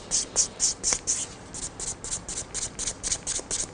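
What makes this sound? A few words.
nail file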